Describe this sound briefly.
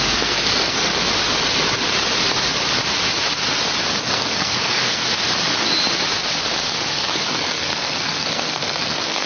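Steady heavy rain falling, mixed with muddy storm-water runoff rushing down an open earth channel.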